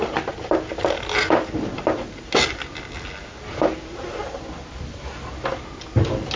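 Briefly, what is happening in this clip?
Irregular clicks and small knocks of hands feeding a toothed carriage belt through the channel of an HP Designjet plotter's plastic print-head carriage, with the carriage parts rattling as they are handled.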